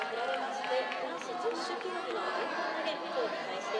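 Crowd of spectators' voices, many people talking at once in a steady babble with no single clear speaker.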